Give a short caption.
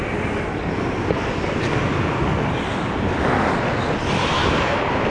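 Ice hockey play: a steady hiss of skates scraping the ice, broken by several sharp clacks of sticks and puck.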